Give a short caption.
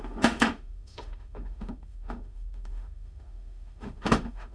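Plastic clacks and knocks from hands handling a Better Pack 555ESA gummed-tape dispenser's cover and tape feed. They come as several separate sharp sounds over a low steady hum.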